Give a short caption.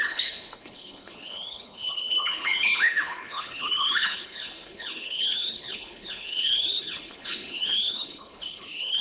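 Birds chirping.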